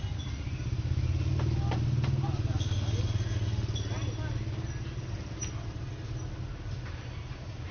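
A low engine rumble that swells about half a second in and fades over the next few seconds, as of a motor vehicle passing.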